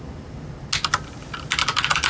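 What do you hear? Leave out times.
Typing on a computer keyboard.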